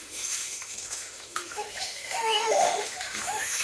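Shallots and green chillies sizzling in hot oil in a kadai, the sizzle getting louder in the second half as a raw egg is cracked into the oil.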